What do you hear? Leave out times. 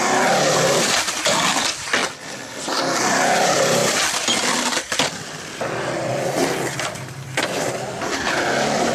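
Skateboard wheels rolling over a concrete skatepark, a steady rumble that comes in several runs with short breaks between them, with a couple of sharp clacks of the board.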